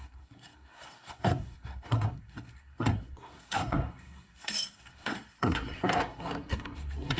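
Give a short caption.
New front lower wishbone arm of a Vauxhall Vivaro being manoeuvred into its mountings.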